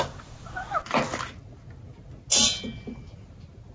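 Kitchen knife cutting through a fresh bamboo shoot onto a wooden cutting board: two short, sharp cuts, a smaller one about a second in and a louder one about two and a half seconds in.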